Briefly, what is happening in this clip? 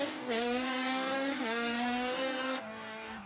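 Rally cars driven hard on a tarmac stage, in short clips that cut abruptly from one car to the next: engines revving high and dropping with each gear change and lift for the corners. The cars heard include a Citroën Saxo, a Peugeot 205 and a Subaru Impreza WRC.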